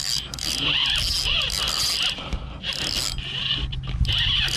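Penn 4000-size spinning reel's drag buzzing in repeated bursts as a big, hard-running jack crevalle pulls line off against it.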